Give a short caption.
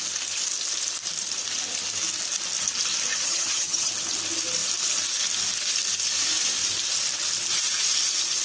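Batter-coated cauliflower florets (cauliflower bajji) deep-frying in hot oil in a steel kadai, a steady loud sizzle.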